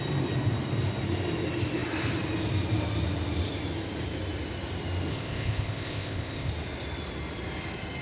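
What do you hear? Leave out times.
Talent 2 electric multiple unit pulling into the platform.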